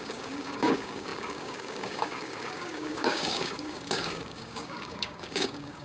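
A pot of soup boiling over a wood fire, bubbling steadily, with five or so sharp pops or clicks spread a second or so apart.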